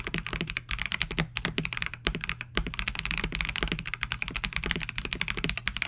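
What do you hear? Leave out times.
Fast, continuous typing on a KBD67 Lite mechanical keyboard fitted with Akko CS Snow Blue Gray switches.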